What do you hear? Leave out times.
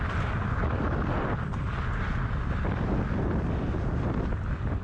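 Wind buffeting the microphone over the continuous rumble and irregular jolting rattle of a mountain bike with 29 x 3 inch tyres riding a rough dirt trail.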